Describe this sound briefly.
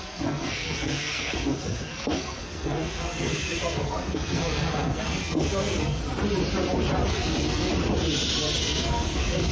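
Torch Lake, an 0-6-4T Mason Bogie steam locomotive, starts its train.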